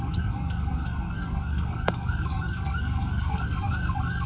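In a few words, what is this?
siren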